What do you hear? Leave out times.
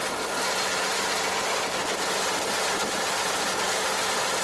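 Rice combine harvester's engine and machinery running steadily at a constant speed.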